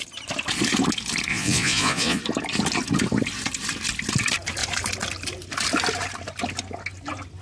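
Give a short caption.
Catfish thrashing and sliding through shallow muddy water, with irregular splashes, wet slaps and trickling water.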